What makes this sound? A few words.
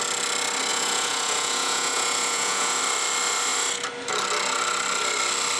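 wood lathe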